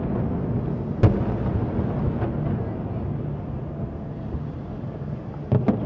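Aerial fireworks shells bursting: a single bang about a second in and two more in quick succession near the end, over a steady background rumble of noise.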